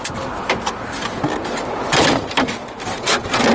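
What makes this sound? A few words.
handling noise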